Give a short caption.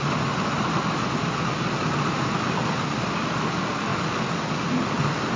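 Steady room tone on a courtroom microphone feed: a low, even hiss with no speech.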